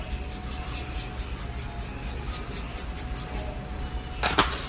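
Granulated seasoning shaken from a plastic shaker bottle into a pot of boiling water, a soft repeated rasping rattle, over the steady low rumble of the boiling pot. A sharp clack about four and a half seconds in, as the bottles are handled.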